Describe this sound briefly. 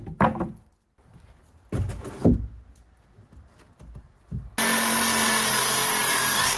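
Carpentry work on wood: a quick run of about a dozen sharp strikes, a short rasping burst of cutting noise.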